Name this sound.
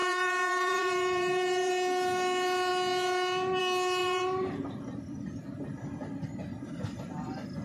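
train horn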